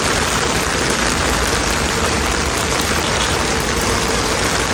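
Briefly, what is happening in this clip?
Steady rain hissing on wet pavement and street.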